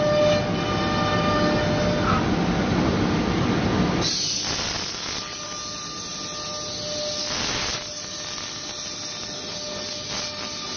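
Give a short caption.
CNC router cutting a melamine sheet.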